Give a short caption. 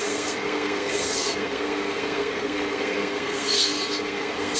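Sandpaper held against a turned wooden piece spinning on a wood lathe, a hissing rub over the steady hum of the lathe motor.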